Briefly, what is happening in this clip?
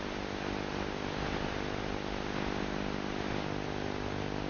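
FPV quadcopter's audio track.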